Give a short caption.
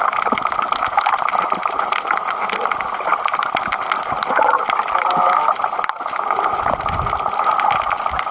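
Water heard underwater through the camera: a steady, muffled gurgling rush with many small clicks scattered through it.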